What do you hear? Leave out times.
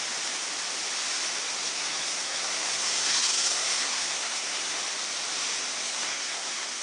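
Ocean surf breaking against big rocks at the foot of a sea cliff.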